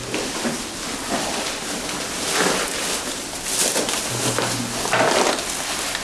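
Thin plastic supermarket bags rustling and crinkling as they are handled and set down, in a string of irregular crackly bursts.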